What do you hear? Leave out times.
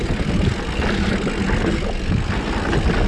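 Specialized Stumpjumper mountain bike rolling fast down a dirt trail: a steady rush of wind buffeting the microphone, tyres on dirt, and the bike rattling with frequent sharp clicks and knocks over bumps.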